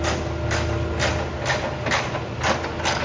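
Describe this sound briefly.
Hand ratchet wrench clicking in irregular runs as 13 mm bolts are backed out of a BMW E39's hood hinge.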